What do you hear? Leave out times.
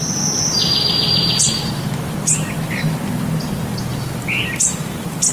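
Birds chirping outdoors.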